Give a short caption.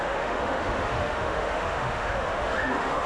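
Rider sliding down an enclosed plastic tube water slide: a loud, steady rush of water and body on the slide surface, echoing inside the tube.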